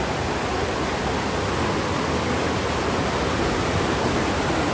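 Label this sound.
waterfall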